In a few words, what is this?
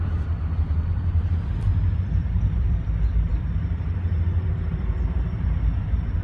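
crossing bell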